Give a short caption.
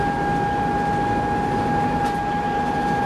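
A 1994 TMC RTS transit bus with a Detroit Diesel Series 50 engine and Allison transmission under way, heard from inside the passenger cabin.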